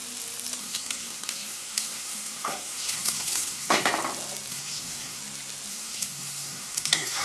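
Thai omelette frying in deep oil in a non-stick wok, a steady sizzle, with a couple of short scrapes from a metal spatula against the pan.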